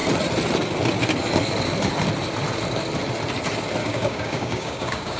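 Small live-steam model steam locomotives running on a 16 mm scale garden railway: a steady mix of steam exhaust and the rattle of small wheels and rolling stock over the track.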